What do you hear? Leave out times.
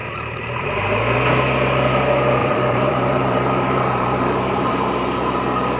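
Small motor of a homemade toy tractor running steadily under load as it tows a toy dump truck on a string.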